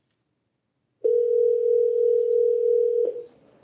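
Telephone ringback tone heard on the calling line: a single steady ring of about two seconds, starting about a second in and cutting off sharply. It means the dialed phone is ringing and the call has not yet been answered.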